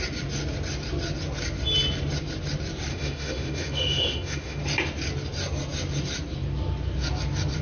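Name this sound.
knife scraping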